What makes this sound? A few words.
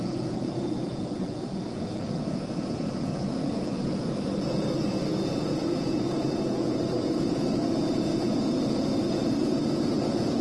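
jet engine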